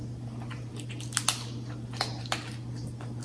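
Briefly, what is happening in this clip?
Crab leg shells being cracked and pulled apart by hand: a scatter of faint snaps and clicks.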